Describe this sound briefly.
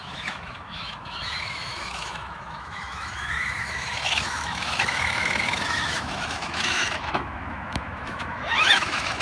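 Radio-controlled car's motor whining, the pitch rising and falling again and again as it speeds up and slows around the track.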